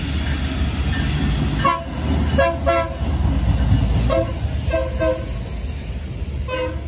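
Union Pacific SD59MX diesel locomotives passing over a steady low engine and rail rumble. The lead unit's horn sounds a string of short chord blasts, ending with a longer one near the end.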